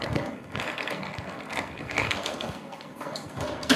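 Ice cubes clinking against the sides of a glass jar of smoothie as they are stirred with a wooden stick: a run of irregular clinks and taps, with one sharper knock near the end.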